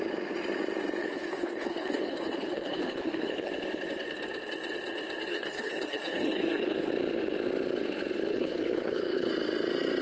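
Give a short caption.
Simulated engine sound from a SENSE Innovations ESS-One+ sound module in an Axial SCX10 RC crawler, played through the model's onboard speaker, its note rising and settling as the throttle changes.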